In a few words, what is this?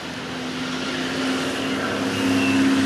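motor vehicle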